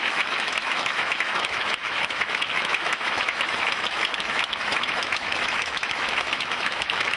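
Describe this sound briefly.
Concert hall audience applauding steadily.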